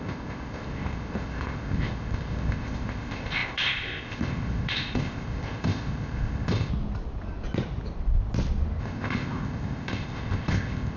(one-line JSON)
{"title": "AfricanTide, Igglehorst, Dortmund - Corinas ball game...", "date": "2017-05-15 10:15:00", "description": "Corina is one of the ladies looking after the children at AfricanTide Igglehorst.", "latitude": "51.51", "longitude": "7.41", "altitude": "87", "timezone": "Europe/Berlin"}